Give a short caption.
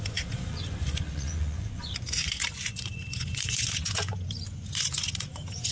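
A knife cuts a capsicum.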